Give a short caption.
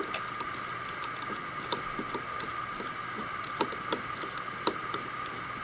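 Small, irregular clicks and ticks of a micrometer being handled and closed on a turned part held in a lathe chuck. A steady whine runs underneath.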